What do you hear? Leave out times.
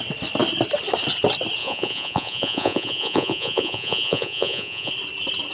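Crickets chirping in a steady, evenly pulsing chorus, with scattered clicks and knocks over it.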